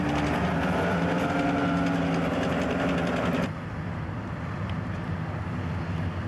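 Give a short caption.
A vehicle engine running steadily with a low, slightly wavering hum.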